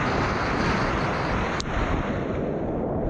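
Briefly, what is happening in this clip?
Whitewater rapids rushing loudly and steadily around a kayak running them, with water hitting the microphone.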